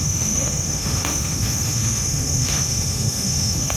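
Steady high-pitched chorus of insects shrilling, with a few faint clicks and rustles from a hand picking leaves among the vines.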